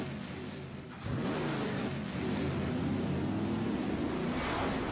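NASCAR stock car V8 engines revving hard. A rev rises and falls near the start, then a louder engine comes in about a second in and its pitch climbs steadily as it accelerates.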